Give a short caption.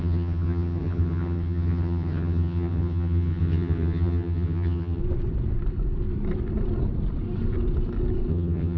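Wind rushing and rumbling over the microphone while riding a bicycle, with road noise and a hum that swells and fades underneath.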